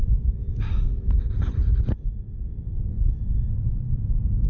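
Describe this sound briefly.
Wind buffeting the camera's microphone as a steady low rumble, with three or four short, breathy gasps from the kayak angler as he holds a large sheephead.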